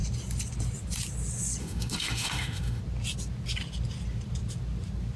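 Paper cutouts handled and slid about on a cutting mat: faint rustles and light taps, with a few louder crinkles about two seconds in.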